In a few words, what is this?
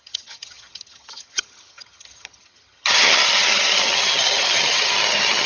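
electric chainsaw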